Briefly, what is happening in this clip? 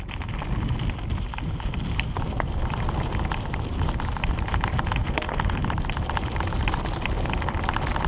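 Hardtail mountain bike rolling fast down dirt singletrack: tyres on dirt and leaves, a continuous rattle of the bike over the bumps, and wind rumbling on the camera's microphone.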